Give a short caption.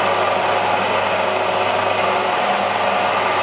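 Automatic dumpling-making machine running steadily: a continuous mechanical rattle of its forming mechanism over a low motor hum.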